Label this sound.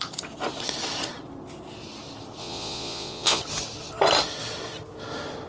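masking tape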